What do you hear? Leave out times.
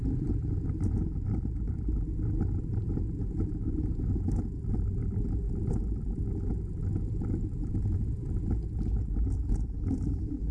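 Steady low rumble of wind and road noise from a moving bicycle, with a few faint clicks or rattles.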